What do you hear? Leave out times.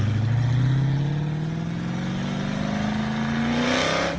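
Classic American muscle cars accelerating hard away.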